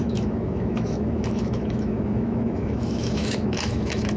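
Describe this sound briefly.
Scissors cutting through a heat-embossed magazine page in several short bursts of snips, with light paper crinkling.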